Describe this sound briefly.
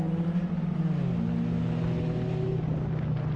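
Acura RSX race car's four-cylinder engine heard from inside its stripped, caged cabin, revving up and dropping off again and again as the car accelerates and lifts through the corners, over a steady rush of wind and road noise.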